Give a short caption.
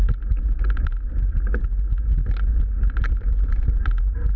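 Mountain bike riding over a rough dirt singletrack, heard through a bike-mounted action camera. Heavy wind rumble on the microphone runs under a constant rattle of irregular clicks and ticks from the bike on the bumpy track.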